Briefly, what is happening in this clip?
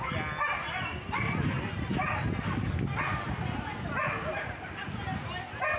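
Several people talking, with a dog barking now and then.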